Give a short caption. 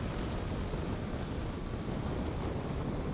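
Triumph Street Triple 675's inline three-cylinder engine at full throttle above 200 km/h, its note climbing slowly under heavy wind rush.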